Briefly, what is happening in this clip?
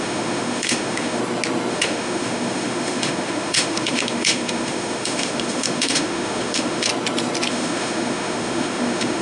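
Plastic joints and panels of a Transformers Combiner Wars Off-Road figure clicking as it is transformed by hand into its truck mode. The clicks are scattered, sharp and irregular, over a faint steady hum.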